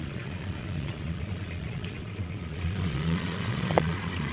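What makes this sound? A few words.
rumble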